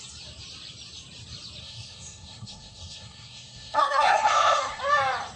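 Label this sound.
rooster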